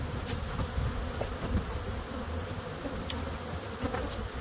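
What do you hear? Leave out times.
Honey bees buzzing steadily around open hive boxes, with scattered knocks and clicks of wooden hive equipment being handled.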